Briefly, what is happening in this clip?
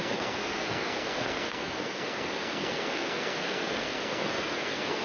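Steady rushing background noise.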